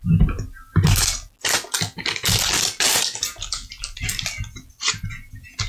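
Trading cards being handled: a stack is flipped through and cards are set down, giving a faint, irregular run of card-stock clicks and snaps.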